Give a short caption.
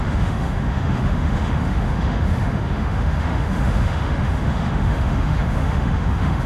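Steady low rumble of a train of open-top hopper cars rolling past, shoved by two diesel locomotives at the rear.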